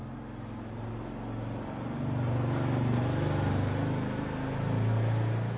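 A motor vehicle's engine runs close by, getting louder from about two seconds in, peaking twice, then easing off near the end.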